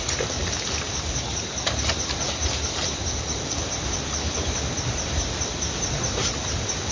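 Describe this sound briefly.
An insect chirping in a steady, rapid, high-pitched pulse, over a low rumble and a few faint clicks.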